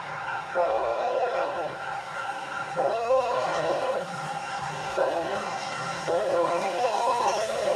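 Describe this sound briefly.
Sound-equipped model of BNSF diesel locomotive 5931 sounding its horn through its small onboard speaker in the grade-crossing pattern: long, long, short, long. A steady engine hum runs under the blasts.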